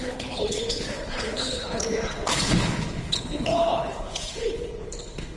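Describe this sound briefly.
Badminton rally in a large, echoing sports hall: repeated sharp clicks of rackets striking the shuttlecock and thuds of players' feet on the wooden court.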